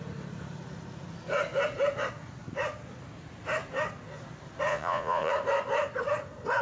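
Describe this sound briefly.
Several village dogs barking in short, sharp volleys, many barks in quick succession.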